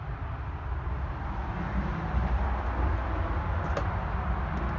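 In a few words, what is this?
background rumble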